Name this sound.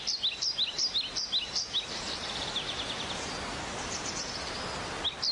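bird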